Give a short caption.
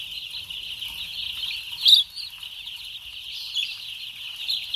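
A large flock of young broiler chicks peeping constantly, a dense high chirping with no break.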